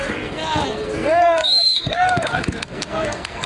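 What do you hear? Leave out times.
Wrestling shoes squeaking on a wrestling mat during a scramble.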